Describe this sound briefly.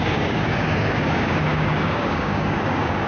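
Steady road traffic noise from cars passing on a wide multi-lane road, with a low engine hum that swells and fades as vehicles go by.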